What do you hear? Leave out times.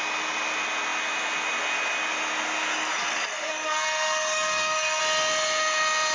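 Makita compact router spinning on a Shapeoko XXL CNC machine as it cuts a hole in plywood, a steady whine over the noise of the bit in the wood.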